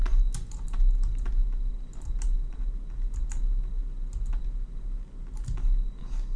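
Irregular clicks and taps of a computer keyboard and other desk input, over a low steady hum.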